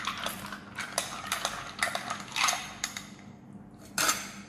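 A metal spoon stirring an iced coffee drink in a small glass, clinking irregularly against the glass and the ice cubes, with one sharper, louder clink about four seconds in.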